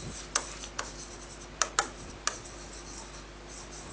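A pen writing on the glass of an interactive touchscreen board: soft scraping strokes with a handful of sharp taps where the pen lands on the surface. A low steady hum sits underneath.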